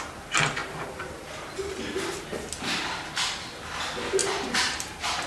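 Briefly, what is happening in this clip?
Go stones clacking onto a wooden board and clicking against each other in their bowls. There are scattered sharp clicks.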